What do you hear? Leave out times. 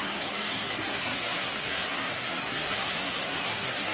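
A large waterfall and the rocky cascades below it, falling water making a loud, steady rush.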